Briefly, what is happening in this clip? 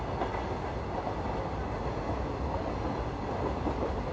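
Train running on the track, heard from an open passenger-coach doorway.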